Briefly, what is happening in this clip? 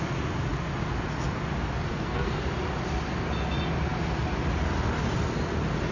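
Dense urban street traffic, mostly motorbikes and scooters, passing steadily with a continuous engine hum and tyre noise. It grows slightly louder as the stream of riders thickens.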